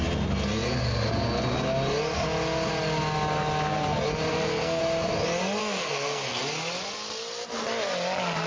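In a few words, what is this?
race car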